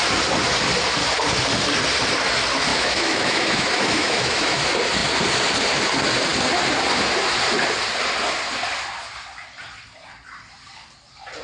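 Muscovy duck bathing, splashing hard in the water: the splashing starts suddenly, keeps up for about ten seconds, then dies away to light sloshing.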